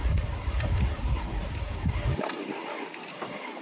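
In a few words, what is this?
microphone rumble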